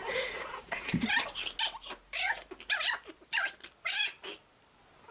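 A young pet cries out in a string of short, high-pitched squeals and yowls during a rough puppy-and-kitten play fight. There are about nine cries in roughly four seconds, then they stop.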